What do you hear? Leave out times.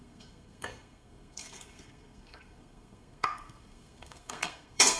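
A wire whisk and utensils working in a stainless steel mixing bowl: scattered clinks and knocks.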